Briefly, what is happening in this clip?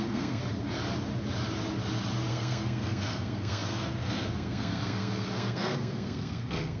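Monster truck engine revving hard, its pitch rising and falling again and again as the throttle is worked, with a few brief lifts off the throttle.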